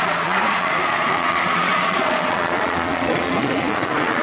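Snowmobile engines revving, their pitch wavering up and down, growing louder about three and a half seconds in.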